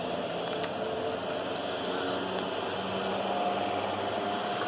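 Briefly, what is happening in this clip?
MEMU electric train alongside the platform.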